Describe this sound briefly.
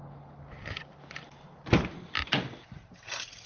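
Getting into a car.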